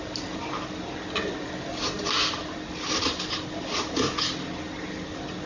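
Kitchen knife cutting an onion on a plastic cutting board: scattered light taps, with two sharper knocks of the blade on the board about two and four seconds in.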